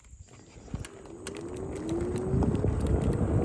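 A Ninebot electric rider pulling away over rough asphalt: a faint motor whine rises in pitch and then holds steady, over a growing tyre rumble with scattered clicks and knocks.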